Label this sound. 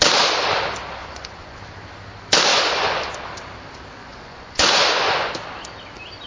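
pistol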